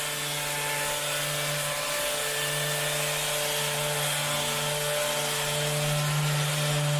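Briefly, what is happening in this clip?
Handheld corded electric massager running steadily while pressed against a person's upper back: a constant motor buzz with a slight waver in pitch.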